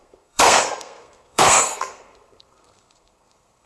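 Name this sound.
pistol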